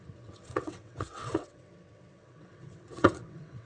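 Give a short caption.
Hands gathering chopped walnuts off baking paper and pressing them onto the cream-covered sides of a cake: soft rustling and pattering of nut crumbs, with scattered light knocks.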